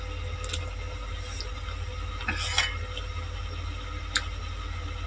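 Someone eating mango: a few faint, short clicks from the bite and the chewing, over a steady low hum.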